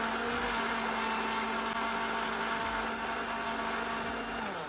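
Electric countertop blender running at a steady speed, blending popcorn into cream. About four and a half seconds in, its motor hum drops in pitch and dies away as it is switched off.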